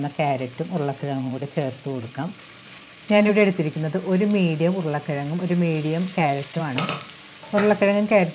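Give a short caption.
Chicken and onions sizzling in oil in an open pressure cooker while potato and carrot pieces go in and the mix is stirred, under a voice talking in stretches with short pauses.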